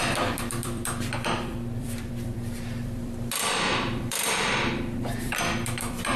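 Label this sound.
hammer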